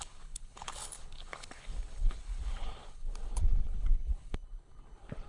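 Handling and shuffling noise as a steel tape measure is pulled out and laid along a ballistic gel block, with several sharp clicks and a low rumble, loudest a little before the middle.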